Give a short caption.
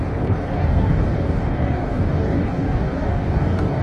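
Steady low rumble and hiss inside an Airbus A320 cockpit while it is pushed back for engine start, holding an even level throughout.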